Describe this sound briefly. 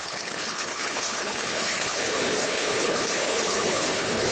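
Electric arc welding on steel: the welding arc keeps up a steady crackling sizzle.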